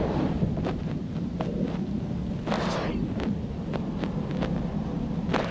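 Footsteps on an old wooden floor: scattered light knocks and a couple of short scuffs, over a steady low rumble on the microphone.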